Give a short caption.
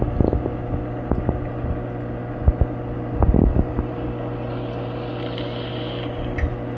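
Steady low hum of running aquarium equipment.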